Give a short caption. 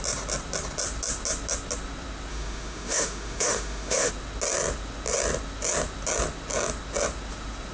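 Maru Pen dip nib scratching on notebook paper while hatching in ink.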